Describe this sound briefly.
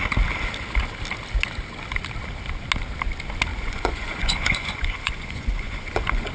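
Kayak paddling: repeated soft swishes of the paddle through the water, with scattered sharp knocks and clicks.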